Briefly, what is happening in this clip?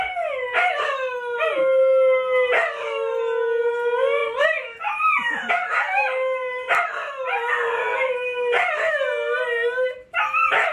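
Two Siberian huskies howling together, their long wavering howls overlapping and gliding downward in pitch.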